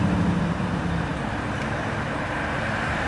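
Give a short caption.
Road traffic on a busy street: cars passing.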